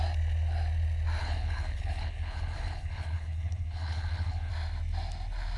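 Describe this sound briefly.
Underwater sound on a freediver's descent.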